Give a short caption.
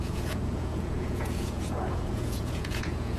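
Butcher's twine being wrapped and pulled around a raw pork leg by hand.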